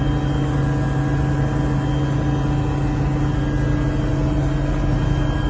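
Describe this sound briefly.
Steady in-cabin drone of a helicopter in flight: the turbine engines and rotor give a constant low hum with several steady tones above it.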